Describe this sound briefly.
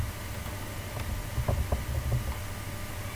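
Low, uneven rumbling noise on the microphone.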